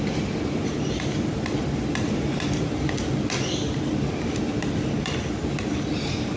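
Irregular light clicks and taps of a steel palette knife and a glass muller against a glass slab while mulling watercolour paint, the loudest about three and a half seconds in.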